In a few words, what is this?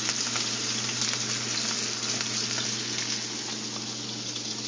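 frying pan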